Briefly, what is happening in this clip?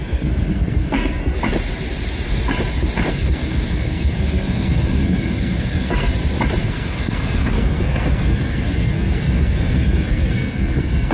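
An EP2K electric locomotive and its train of passenger coaches rolling past as the train arrives: a steady low rumble, with the wheels clicking over the rail joints.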